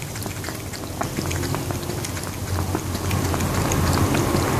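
A cat lapping liquid food from a shallow bowl: faint, irregular little wet clicks of its tongue.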